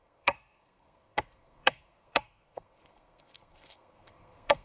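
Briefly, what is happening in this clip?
A Silky Bigboy 2000 folding pull saw cutting through a green pole in quick, even strokes, in two runs with a short pause.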